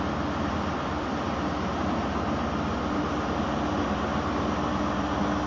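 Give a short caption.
A diesel train's engines running.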